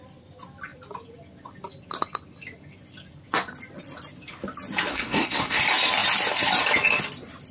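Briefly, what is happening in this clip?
Miniature stainless-steel toy pots, plates and lids clinking against each other and being set down on a wooden table.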